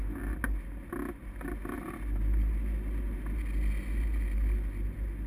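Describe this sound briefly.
Airflow rushing and buffeting over the microphone of a camera mounted on a hang glider in flight, a steady rumbling noise.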